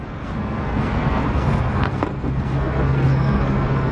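A motor running steadily nearby, a low hum over a constant background noise that grows louder about three seconds in.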